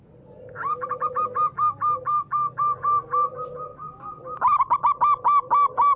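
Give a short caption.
Zebra dove (perkutut) calling.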